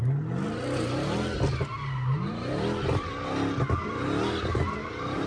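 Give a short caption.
A car's engine revving up and down over and over while its tyres squeal in a burnout or donuts, heard from inside a car.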